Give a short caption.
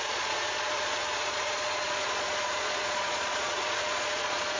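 Bissell CrossWave wet-dry floor cleaner running steadily in rug mode, its suction motor and brush roll working over a carpet rug, with a constant whine over the rushing air.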